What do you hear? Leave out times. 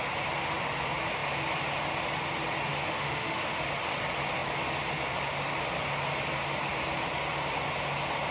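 Airbus A319's two jet engines running at taxi idle.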